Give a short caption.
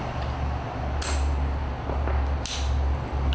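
Hammer blows on a tool held against a porcelain sink, chipping the ceramic: sharp cracks at irregular intervals, sometimes in quick runs of two to four, with pauses between. A steady low rumble runs underneath.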